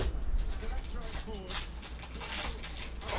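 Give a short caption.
A foil trading-card pack is torn open by hand and the cards are flipped and shuffled through, making a string of sharp crinkles, rips and card snaps.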